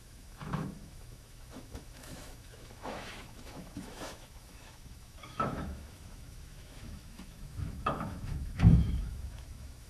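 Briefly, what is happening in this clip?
Irregular knocks, clunks and scuffs of hands-on work under a pickup's rear axle while a new leaf spring is worked into place.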